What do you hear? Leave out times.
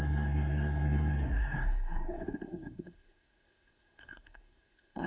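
Radio-controlled model boat's motor running with a steady pitched whine.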